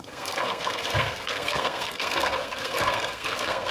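A hand swishing and rubbing raw in-shell peanuts in water in a metal pot to wash them: water sloshing with many small clicks of shells knocking together, starting about half a second in.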